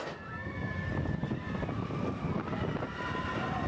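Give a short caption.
Expedition Everest steel roller coaster train running along its track: a continuous rattle and rush of wind.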